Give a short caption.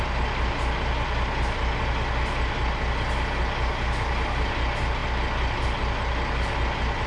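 Straight-piped Caterpillar 3406 diesel in a Kenworth W900 idling, heard from inside the cab as a steady low rumble.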